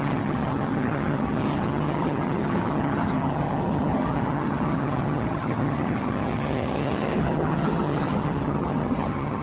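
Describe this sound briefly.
Distant train crossing a stone arched railway viaduct.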